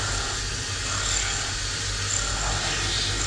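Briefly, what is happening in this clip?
CNC milling machine cutting a metal block under flood coolant: steady machining noise over a low hum.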